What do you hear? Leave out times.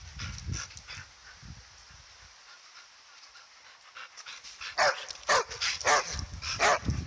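Border collie play-barking over a football.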